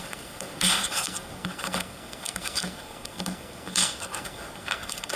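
Fingernails clicking and scratching on the clear plastic disc tray of a Blu-ray steelbook case while trying to pry the tray loose: a scattered series of sharp clicks and small ticks, loudest about a second in and again about four seconds in.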